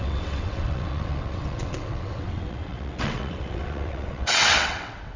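Match air pistol shots: a sharp click about halfway through, then a louder short hissing pop a little before the end, over a steady low hum.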